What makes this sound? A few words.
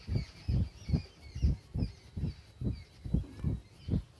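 thumps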